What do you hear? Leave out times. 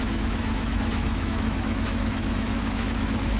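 Steady low drone of the Color Fantasy ferry's engines heard on deck, with a broad hiss over it.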